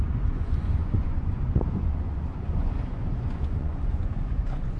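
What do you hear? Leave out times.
Car driving slowly, heard from inside: a steady low engine and tyre rumble with road hiss.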